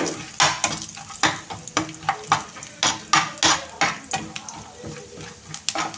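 Chopped almonds frying in ghee in a non-stick frying pan, stirred with a spatula: repeated scrapes and taps of the spatula on the pan, a few a second, over a light sizzle.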